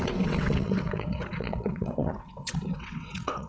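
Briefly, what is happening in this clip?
A man chewing a mouthful of spaghetti in tomato sauce close to the microphone: soft wet mouth smacks and many small irregular clicks.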